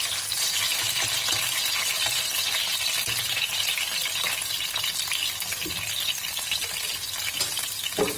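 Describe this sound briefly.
Chopped garlic sizzling in hot oil in a wok.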